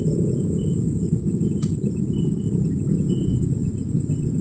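Crickets trilling in a continuous high-pitched drone, with short chirps repeating at a lower pitch, over a louder steady low rumble. A single faint click comes about two seconds in.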